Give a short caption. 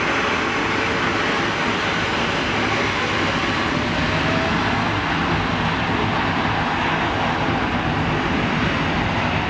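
The four GEnx turbofan engines of a Boeing 747-8F freighter at takeoff power, a loud steady jet roar during the takeoff run.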